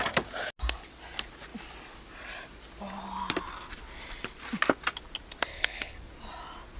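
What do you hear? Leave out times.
Dry sticks being snapped and laid into a stone fire pit: a string of sharp cracks and knocks of wood on wood and stone.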